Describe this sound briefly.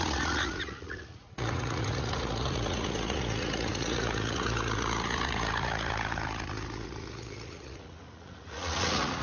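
Vintage car engines running as old cars drive slowly past close by, a low, uneven engine note.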